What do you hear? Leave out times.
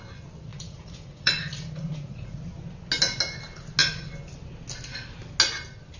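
Metal spoons and forks clinking and scraping against glass plates in sharp, irregular clicks as two people eat noodles.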